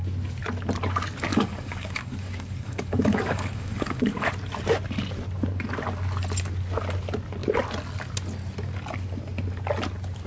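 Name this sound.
water splashing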